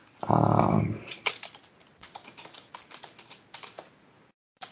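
Computer keyboard keystrokes, light and irregular, as a terminal command is typed. A short low voiced sound comes about half a second in and is the loudest thing, and the sound cuts out abruptly near the end.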